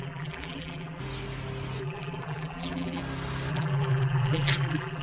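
A steady low mechanical hum, with a brief high click about three-quarters of the way through.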